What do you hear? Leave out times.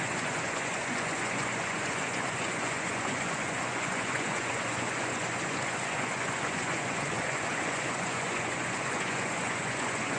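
Shallow rocky mountain stream rushing steadily over riffles and around boulders.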